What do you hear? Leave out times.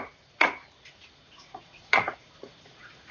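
Timber being worked with hand tools: a burst of fast rasping strokes.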